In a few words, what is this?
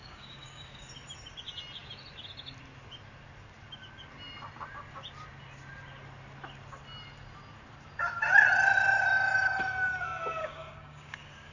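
chicken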